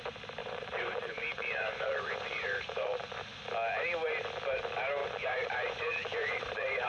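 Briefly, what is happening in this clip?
Another amateur radio operator's voice heard through a TYT TH-8600 transceiver's speaker, coming in over a repeater as thin, band-limited FM radio audio.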